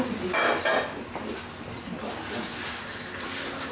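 Kitchen clatter of dishes and cooking utensils, with two loud, sharp clinks about half a second and a second in, then quieter handling.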